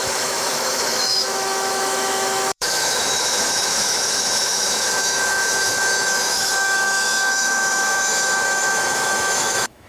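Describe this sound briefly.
A CNC-mounted trim router spindle runs with an eighth-inch spiral bit, milling a pocket into a walnut blank, a steady high whine under the hiss of the dust-collection hose. The cutting noise swells and eases repeatedly as the bit passes through the wood.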